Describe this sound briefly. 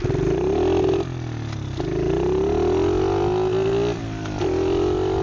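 Pit bike engine revving and shifting up through the gears, each rise in pitch dropping back at a gear change.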